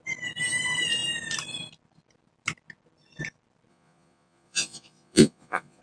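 Ghee spooned into a pan of hot semolina kesari gives a soft sizzle with a thin high tone for about a second and a half. Then a steel spoon and a wooden spatula make scattered light clicks against the stainless steel pan as the ghee is stirred in.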